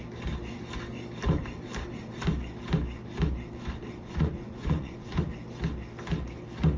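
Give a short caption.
Chef's knife slicing a zucchini on a wooden cutting board.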